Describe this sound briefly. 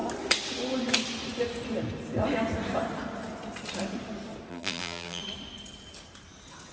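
Indistinct voices of a small group talking and murmuring in a reverberant hall, with scattered clicks and rustles.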